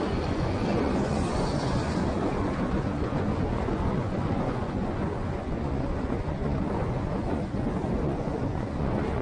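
Steady low rumble of a car on the move: road, engine and wind noise.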